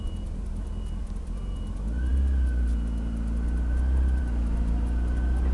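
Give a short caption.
Honda Hornet 900's inline-four engine running through its newly fitted exhaust as the bike rides at low speed.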